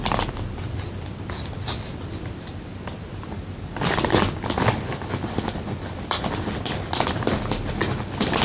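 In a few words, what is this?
crisp packet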